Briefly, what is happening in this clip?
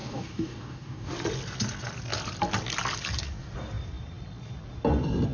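Cooking water poured from a wok through a stainless steel colander, splashing and draining into the sink.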